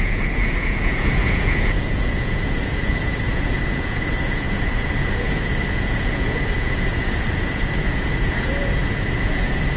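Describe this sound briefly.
Steady rumble of idling diesel coach buses queued close together.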